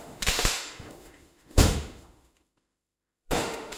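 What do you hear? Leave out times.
Fireworks going off: a string of about five sharp bangs, each dying away quickly.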